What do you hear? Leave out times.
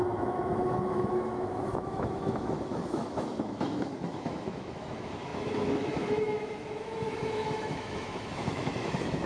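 Green Indian Railways EMU local train passing close by at speed, its wheels clattering steadily over the rail joints. Brief squealing tones rise and fade several times over the clatter.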